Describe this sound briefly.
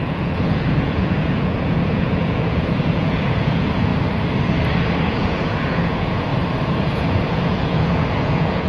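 Jet aircraft engines running with a steady rushing roar, growing gradually louder as the aircraft comes nearer.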